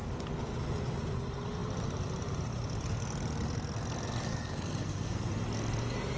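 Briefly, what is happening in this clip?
Motorcycle riding on the road, heard through a helmet camera with heavy wind rush.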